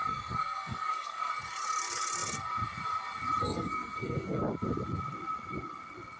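Wood lathe running with a steady whine while a wooden plate blank is turned on it, with irregular scraping and knocks from working the spinning wood, busiest a few seconds in. The sound tapers off near the end.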